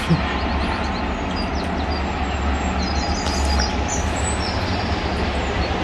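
Steady low background rumble, with a few faint high chirps near the middle.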